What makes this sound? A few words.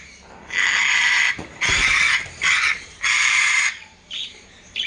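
parrot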